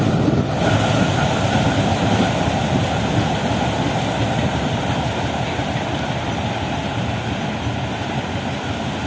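ChME3 diesel shunting locomotive running as it moves away along the track, its engine and rail noise slowly fading, with wind noise on the microphone.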